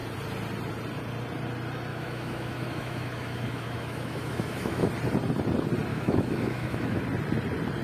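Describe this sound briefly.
Wind buffeting the microphone over the steady running of a motor scooter riding along a street.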